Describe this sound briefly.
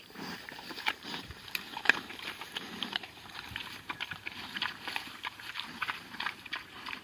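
Pigs chewing acorns while rooting in grass: faint, irregular crunching and clicking of munching.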